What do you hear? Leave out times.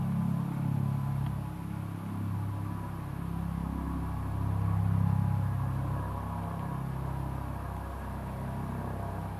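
Eurocopter EC 155 helicopter on approach.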